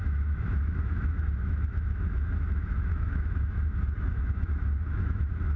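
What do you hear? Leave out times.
Steady low drone of a Mark II Dragonfly heard from inside its cockpit: its turbocharged Subaru EA81 direct-drive engine running at low power, mixed with airflow over the canopy.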